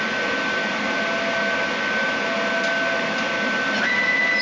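Steady electrical whine with a hiss from a powered-up CNC plasma table. About four seconds in, a second, higher whine joins and the sound gets a little louder as the table's stepper motors jog the gantry.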